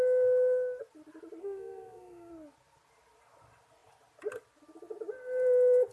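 Puter pelung dove, a domestic ringneck dove kept for its long crying coo, cooing twice. Each call opens with a quick stutter of short notes and swells into a long, loud, steady held note; the first trails off in a falling note. A sharp click comes just before the second call.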